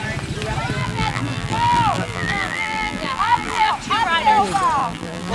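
Hoofbeats of a horse cantering on arena sand, heard under spectators' voices and chatter. A steady low hum stops a little under halfway.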